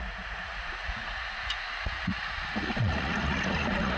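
Underwater sound from a scuba dive: a steady low rumble with a few sharp clicks, then, from about three seconds in, the rising bubbling of a diver's exhaled breath from the regulator.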